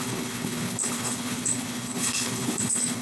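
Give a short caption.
Light, irregular clicks and taps from a small dog nosing and nudging a hard plastic treat-dispensing toy on carpet, with a faint steady hum underneath.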